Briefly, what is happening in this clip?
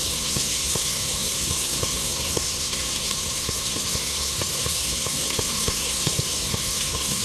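Pork neck sizzling and crackling steadily on a hot grill.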